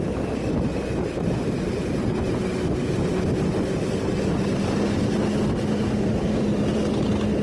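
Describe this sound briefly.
Triumph Sprint ST 1050's three-cylinder engine running at a steady cruise, its note holding nearly level with small rises and falls in pitch, under a steady rush of wind noise.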